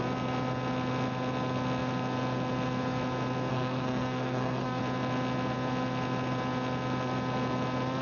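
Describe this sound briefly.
The motor and propeller of an FPV flying wing, heard from the onboard camera.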